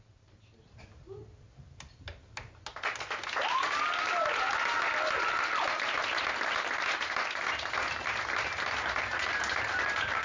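Audience applauding: a few scattered claps about two seconds in swell into steady, dense applause, with one long rising cheer over it. A piano starts a falling run near the end.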